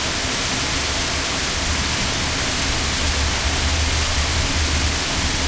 thunder noise 004
single thunder burst with light rain
weather, outdoor, nature